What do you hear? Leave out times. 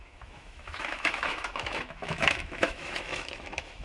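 Paper being crumpled and handled in the hands.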